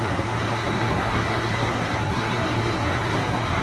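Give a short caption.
Loud, steady drone of running heavy machinery around a large engine's camshaft, with a constant low hum and a thin steady high whine.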